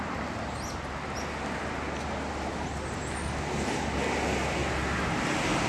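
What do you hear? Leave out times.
Steady road traffic noise.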